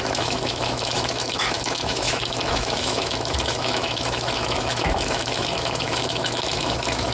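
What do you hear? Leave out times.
Pork and liver igado simmering, a steady bubbling and crackling.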